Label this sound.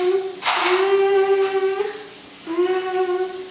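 child voice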